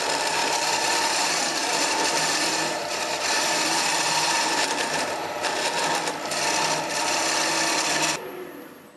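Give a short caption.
Wood lathe motor running with a steady whine.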